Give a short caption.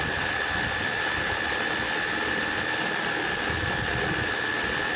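Makita JR3050T corded reciprocating saw running steadily under load, cutting through a 150 x 200 mm timber beam with a Bosch S 1542 K blade while a 5 kg hanging weight feeds it. A steady high whine sits over the cutting noise.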